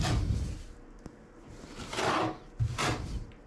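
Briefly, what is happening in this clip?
A small hand trowel scraping and spreading mortar on a shower wall, blade against the wall, in irregular strokes.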